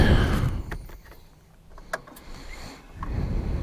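Harley-Davidson Street Glide's V-twin engine being started: a loud burst of engine noise right at the start that dies down within about a second. A few sharp clicks follow, then a lower rumble near the end.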